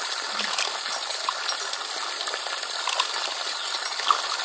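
Steady rushing of running water, with a few faint clicks.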